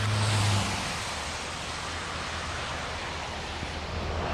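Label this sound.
waterfall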